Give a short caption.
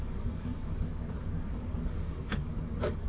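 Komatsu PC210 excavator's diesel engine running steadily, heard from inside the cab.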